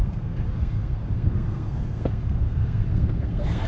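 Wind buffeting the camera microphone: a steady, gusty low rumble.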